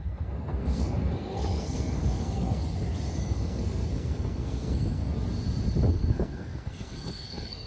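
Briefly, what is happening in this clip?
Electric passenger train passing close by, its wheels rumbling on the rails.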